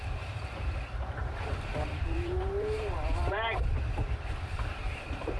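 Steady low rumble of wind and open water around a small fishing boat at sea, with one drawn-out voice call in the middle that rises into a short higher cry.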